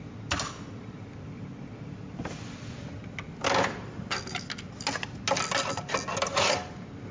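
Plastic clicks and clatter of a Panasonic portable cassette recorder being handled. A loud click about three and a half seconds in is a key being pressed as the cassette door stands open. A run of clicks and rattles follows as a tape is put in and the door shut, then a double click of a key near the end. A short double click comes about half a second in, before the recorder is handled.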